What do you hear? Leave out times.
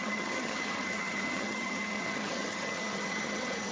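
Triton TSPST450 spindle and belt sander running with a steady motor whine and hum, a piece of wood sanded against its 80-grit belt.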